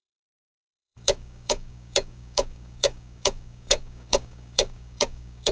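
A clock ticking steadily, a little over two ticks a second, starting about a second in over a faint low hum.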